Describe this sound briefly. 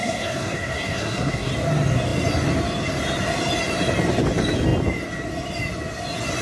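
Fast intermodal freight train of double-stack container cars and trailer-carrying spine cars passing close by. The steel wheels rumble and rattle steadily on the rails, with a continuous high-pitched squeal over them.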